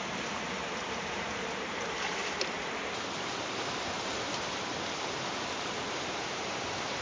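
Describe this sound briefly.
Steady rush of a river running fast over rocks and through whitewater rapids.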